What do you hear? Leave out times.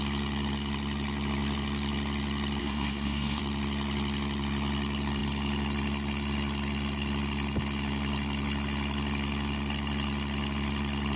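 Supermarine Spitfire Mk XIV's Rolls-Royce Griffon V12 engine running steadily on a ground run, propeller turning. The pitch and loudness hold constant throughout.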